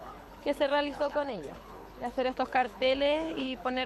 Plaza el Descanso, Valparaíso, Chile - the english teacher explains
the english teacher of the nearby school explains an environmental action of the kids, who are putting up poster and cardboards around the place, saying that people should take care about the planet in general and particularly this place
(Sony PCM D50)
Valparaíso, Región de Valparaíso, Chile, 1 December 2015